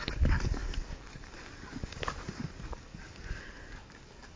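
Irregular thuds and scuffs of footsteps on a dirt bush track, with bumps from a jostled handheld camera, loudest in the first second and thinning out after about three seconds.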